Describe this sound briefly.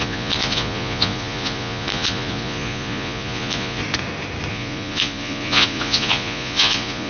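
Fresh turmeric rhizomes being snapped off a freshly dug root clump by hand: sharp, irregular snaps and clicks.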